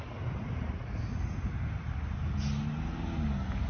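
Road traffic: a steady low rumble, with one motor vehicle's engine passing, its pitch rising and then falling a little after two seconds in.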